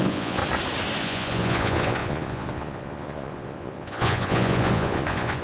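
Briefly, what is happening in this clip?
Fireworks going off.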